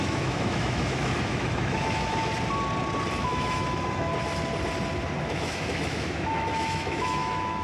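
Coaches of the KA Menoreh passenger train running through the station at speed without stopping: a loud, steady rolling and rushing of wheels on rail with a clickety-clack, easing slightly near the end as the train draws away.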